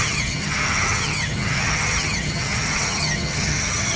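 Corded electric drill running continuously while boring holes into a hardwood log, its motor pitch dropping and recovering four times, about once a second, as the bit bites into the wood hole after hole.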